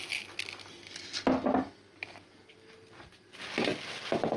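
Dry rice grains pouring from a glass into a plastic bowl, trailing off just after the start, then two short bursts of knocking and clattering as the plastic bowl and glass are handled and set down.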